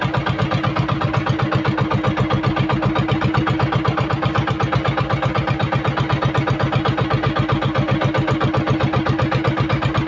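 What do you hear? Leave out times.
Outrigger boat's engine running steadily with a fast, even putter.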